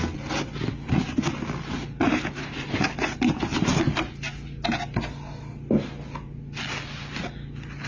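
A cardboard box being opened by hand: the lid scraping and knocking as it is lifted off, with scattered light rustles and clicks and a few sharper knocks.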